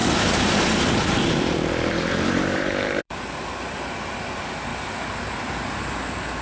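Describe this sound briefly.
Old Mitsubishi Fuso truck's diesel engine running loud as it drives past, its pitch rising as it pulls away.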